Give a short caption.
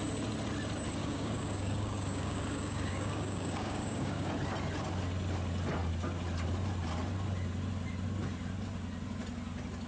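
Scania R580 heavy truck's V8 diesel engine running steadily under load as it hauls a heavily laden lowboy trailer, a low engine drone over tyre and road noise.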